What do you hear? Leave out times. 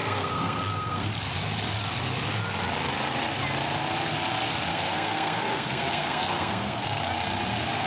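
Several demolition derby cars' engines running and revving loudly as the cars drive around the dirt arena.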